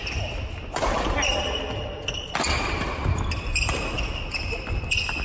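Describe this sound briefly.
Badminton doubles rally.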